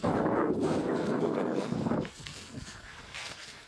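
A man's long, rough, tired sigh lasting about two seconds, then quieter breathing.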